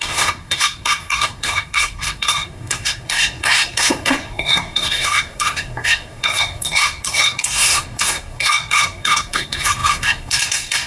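A metal spoon rapidly scraping and clinking against a bowl and a metal baking tray as thick milk pudding is scooped out and spread, with a faint ringing after the strikes. The clinking stops shortly before the end.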